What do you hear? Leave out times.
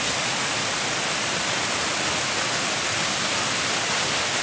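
Water cascading over a weir, a steady loud rushing hiss that never changes.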